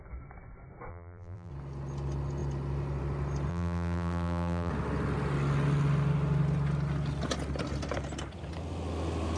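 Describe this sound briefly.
Case MXM155 tractor engine running steadily under load while it pulls a tine cultivator through the soil, its pitch shifting a few times.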